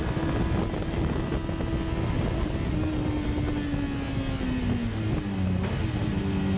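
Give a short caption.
Westfield Megablade's Honda CBR1000RR Fireblade inline-four motorcycle engine at high revs on track, the note rising and falling with throttle and gear changes.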